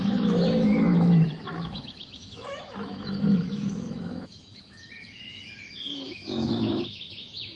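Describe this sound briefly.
Wild animal sounds in two parts.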